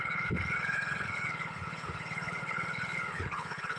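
Vehicle engine running steadily at low speed, pacing the runners, with a faint high whine over it and a few dull thumps in the first second.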